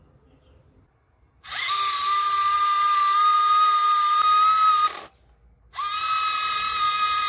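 Small electric motor whining steadily at one high pitch, in two runs of about three seconds each with a short pause between, the first starting about a second in.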